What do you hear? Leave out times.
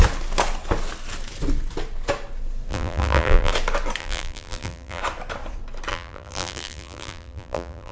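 Sealed cardboard trading-card boxes being handled and opened: cardboard and wrapping rubbing and scraping, with a long stretch of steady scraping early on and many small knocks and clicks as the boxes are moved and set down.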